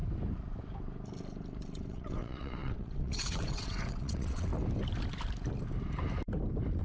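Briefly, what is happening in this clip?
Boat motor running on open water, with wind buffeting the microphone.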